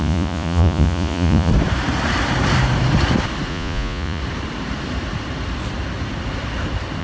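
Heavy rain and strong gusting wind, with wind buffeting the microphone. The hiss of the rain swells for a second or so around two seconds in, then drops suddenly about three seconds in to a steadier, quieter rain hiss.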